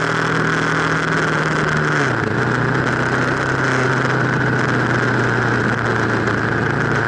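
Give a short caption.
Aprilia RSV1000 Factory's V-twin engine running at a steady road speed, with wind and road hiss.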